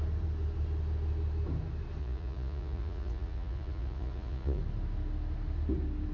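Engine of a Hough Pay Loader wheel loader running steadily, with its pitch stepping a few times, as the bucket is raised off its cribbing block.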